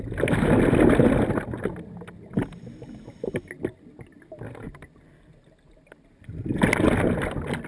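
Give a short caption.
Scuba diver breathing through a regulator.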